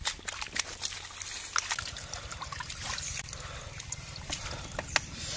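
Hands splashing and sloshing in a shallow pool of muddy water while groping for eels, with many small scattered splashes and clicks.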